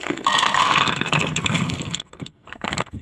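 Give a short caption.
Kitchen restocking sounds in short takes separated by brief silences: a plastic bag crinkling as dry food pours and rattles into glass and steel containers, with sharp clinks and scrapes of the containers on a table.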